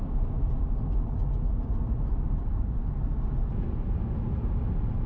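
Steady low rumble of road and engine noise inside a car's cabin at highway speed.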